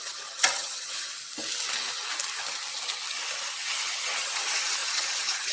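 Egg omelette sizzling steadily in an oiled ceramic non-stick frying pan while a silicone turner and wooden spoon push and roll it. There are two light knocks of the utensils, about a half and one and a half seconds in.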